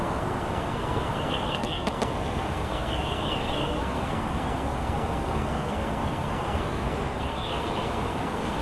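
Steady outdoor background noise with a small bird chirping short trills a few times, and two sharp clicks a little after one and a half seconds in.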